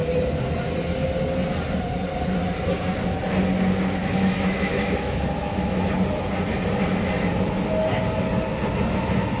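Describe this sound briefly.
Cabin noise of a Kawasaki Nippon Sharyo C751B metro train running on elevated track: a steady rumble of the wheels on the rails, with a motor whine that rises slowly in pitch.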